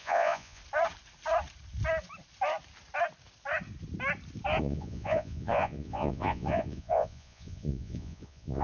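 Beagles baying in a steady string of short cries, about two or three a second, as the pack runs a freshly jumped rabbit. A low rumbling noise comes in partway through and is loudest near the end.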